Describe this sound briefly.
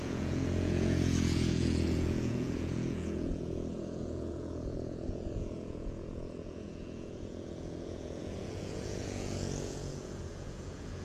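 Road traffic: several motor vehicles pass one after another, their engine noise swelling and fading with each pass.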